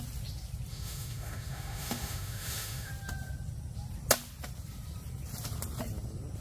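A small lightweight chopper blade striking a bamboo stalk: several light knocks and one sharp, loud chop about four seconds in, over a steady low rumble.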